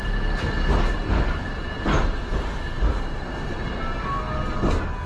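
Nankai Koyasan cable car heard from inside its cabin as it runs slowly into the station: a steady low rumble of wheels on rail with a thin steady whine, broken by a few sharp clacks as it passes over track fittings. Short higher tones sound near the end.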